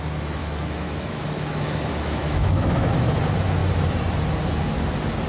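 Low steady mechanical rumble with a hum, getting louder about two and a half seconds in.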